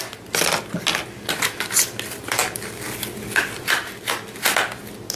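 Plastic toy packaging being opened by hand: a string of short, sharp crinkles and rustles at an uneven pace.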